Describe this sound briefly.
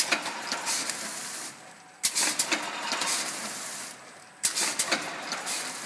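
Vertical form fill seal auger packing machine running in a steady cycle.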